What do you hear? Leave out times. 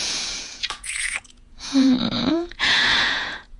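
Close-microphone ASMR kissing: a series of breathy kisses with lip smacks and exhales, about eight in a row.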